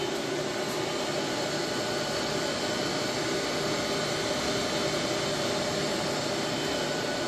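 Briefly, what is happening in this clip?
HP Latex 360 wide-format printer running mid-print, a steady whirring hum with a few faint steady tones in it.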